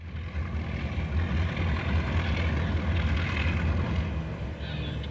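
Baldwin AS616 diesel locomotives working under load: a deep, steady engine rumble with a rough noisy layer above it, fading in at the start.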